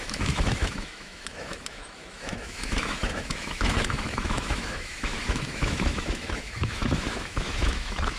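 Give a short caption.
Mountain bike riding fast down a rough dirt trail: continuous tyre and ride noise, with many sharp knocks and rattles from the bike over roots and bumps.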